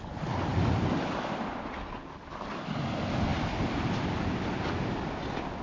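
Small sea waves breaking and washing up a pebble beach, swelling about half a second in and again from about two and a half seconds on.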